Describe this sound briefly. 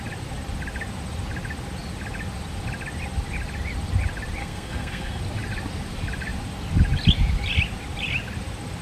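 Birds chirping: a steady run of short, quick calls, busier and higher-pitched in two stretches. Several bursts of low rumble are the loudest sounds.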